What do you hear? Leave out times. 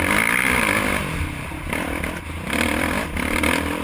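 Dirt bike engine heard from on board, revving up and down as the bike is ridden over rough ground, mixed with wind on the microphone and the clatter of the bike over bumps. The first part is loud and jolting.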